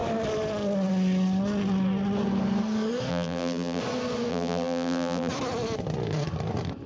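WRC Rally1 cars' turbocharged 1.6-litre four-cylinder engines running hard at high revs on gravel stages, the pitch holding, then rising and falling with throttle and gear changes, over the hiss of tyres and flying gravel. The sound drops briefly about six and a half seconds in.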